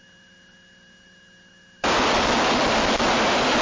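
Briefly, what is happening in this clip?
Aircraft radio and intercom audio with no speech.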